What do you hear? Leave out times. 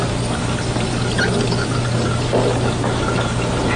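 Water running from a kitchen tap into a sink while dishes are washed.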